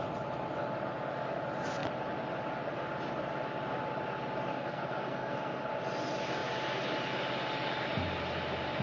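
An Indian Railways locomotive rolling slowly past at close range: a steady running rumble with a thin held whine, and a deeper hum coming in near the end.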